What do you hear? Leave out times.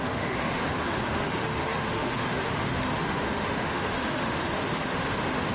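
Double-stack intermodal freight cars rolling past: a steady rumble of steel wheels on rail, with faint steady high tones over it.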